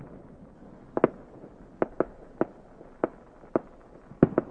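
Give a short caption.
Fireworks going off across the neighbourhood.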